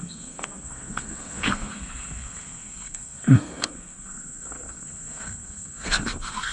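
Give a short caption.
Scattered clicks and knocks of a smallmouth bass being handled and unhooked in a plastic fishing kayak.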